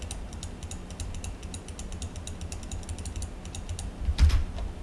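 A quick run of computer mouse clicks, one for each point placed, with one louder click about four and a half seconds in.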